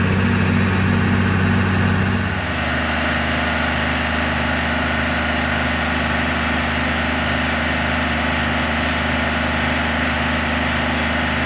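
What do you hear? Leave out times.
Engine of a railroad spike-driving machine running steadily.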